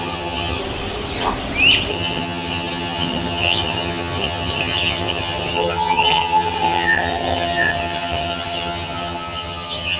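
Forest soundscape recording: several birds chirping and calling over a steady background hiss, with long drawn-out whistled calls that slowly fall in pitch, the loudest about five and a half seconds in.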